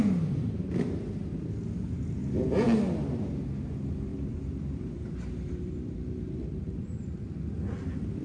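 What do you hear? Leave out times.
Sport motorcycle engines running over a steady rumble.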